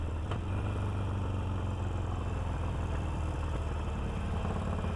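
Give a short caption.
Cruiser motorcycle engine running under way, heard from the rider's seat with wind rushing over the microphone.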